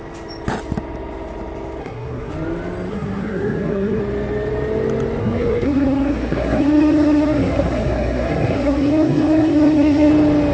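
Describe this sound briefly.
Detroit Diesel Series 50G natural-gas engine of a NABI 40-LFW transit bus, revved up while standing still.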